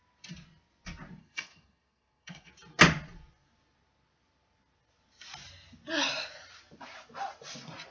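Knocks and scrapes from someone moving about and handling things close to the microphone, with one sharp click about two and a half seconds in. Then a run of rustling and scuffing near the end as the person comes up to the camera.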